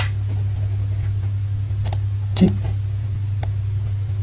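A handful of sharp, separate computer mouse clicks over a steady low electrical hum.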